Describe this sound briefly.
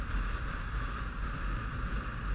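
Wind rushing over a helmet-mounted microphone, with the motorcycle's engine and road noise underneath.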